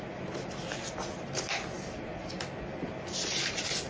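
Photo prints being gathered up and slid across a wooden tabletop: faint rustling of paper with a few light taps, the sharpest about one and a half seconds in.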